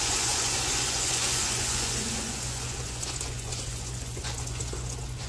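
Water poured into a pot of hot oil, fried onions and whole spices, sizzling and hissing, the hiss fading over several seconds. A few faint clicks come in the second half.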